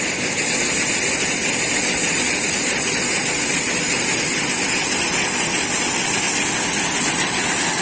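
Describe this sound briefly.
John Deere combine harvester running steadily while parked, threshing cut mustard stalks fed by hand into its header.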